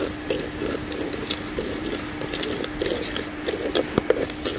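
Raw rice dry-roasting in a clay pot over a wood fire: irregular light crackling and clicking, with a faint steady hum underneath and a sharper click about four seconds in.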